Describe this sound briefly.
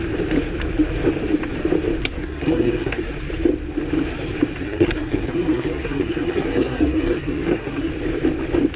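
Steady rush and hiss of water streaming along the hull and wake of a small sloop sailing fast.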